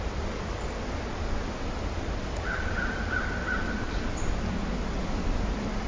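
Steady low rushing wind noise on the microphone. A harsh, flat crow-like call lasts about a second and a half midway through, with a few faint, high, short bird chirps.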